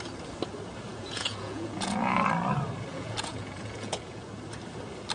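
A lion calls once, briefly, about two seconds in, a rough call just under a second long. Several camera shutter clicks sound around it.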